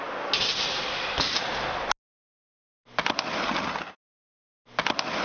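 BMX bike riding on concrete, tyres rolling with a noisy hiss and several sharp knocks and thuds from the bike hitting the ground. The sound cuts off abruptly twice, leaving dead silence between short bursts.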